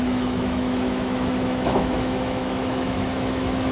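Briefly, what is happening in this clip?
JR East E235-1000 series electric train running, heard from inside the passenger car: steady rail and running noise with a traction-motor whine that climbs slowly in pitch as the train gathers speed.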